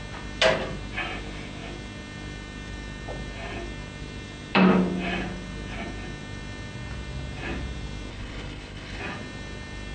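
Steel bar knocking and clanking against the pins of a bending jig clamped in a bench vice as it is levered round by hand; the loudest knock, about four and a half seconds in, rings briefly. A steady electrical hum runs underneath.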